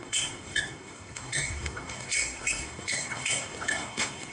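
A child's squeaky sandals squeaking with each step as a toddler walks: a short, high squeak roughly every half second or less.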